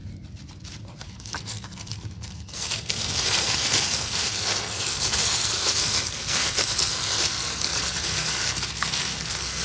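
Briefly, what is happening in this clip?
Clear plastic bag crinkling and rustling as it is pulled open and off a tool.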